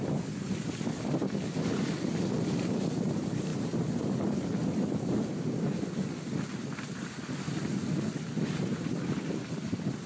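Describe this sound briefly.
Wind rushing and buffeting over a handheld phone's microphone during a downhill ski run, a rough, fluctuating rumble.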